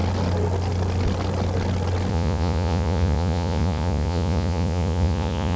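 The big Arias engine of a two-wheel-drive super modified pulling truck idling with a low, steady drone.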